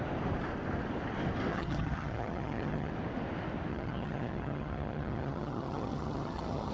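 Whitewater rapids rushing steadily around an inflatable kayak, with wind noise on the microphone. A single short, sharp hit about one and a half seconds in.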